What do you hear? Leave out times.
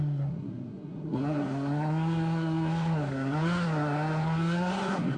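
A Suzuki Samurai's small four-cylinder engine revving hard under load as the truck climbs a steep muddy bank. The revs are held high and dip and rise several times.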